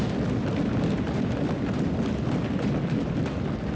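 Members of an assembly applauding by thumping on their wooden desks: a dense, continuous patter of many hands.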